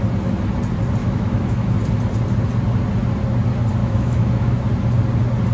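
Steady low motor hum, with faint light snips of grooming shears trimming the fur around a dog's ear.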